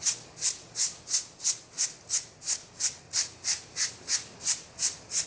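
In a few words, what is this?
spray bottle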